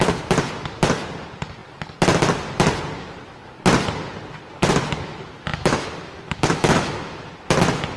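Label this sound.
fireworks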